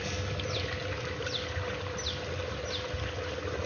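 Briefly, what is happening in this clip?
Water running steadily from a garden hose into a flat plastic lay-flat pipe, a continuous gushing sound.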